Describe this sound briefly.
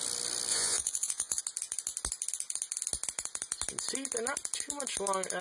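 High-voltage sparks snapping in a fast, crackling stream from the output of a Cockcroft-Walton voltage multiplier fed by a 7.5 kV neon sign transformer.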